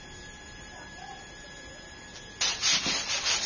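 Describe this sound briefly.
A hand scrub brush scrubbing a soapy, foamy rug with rapid, scratchy back-and-forth strokes.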